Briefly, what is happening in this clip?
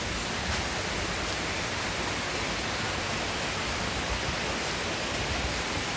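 Mountain stream water rushing over rocks as a steady, even hiss.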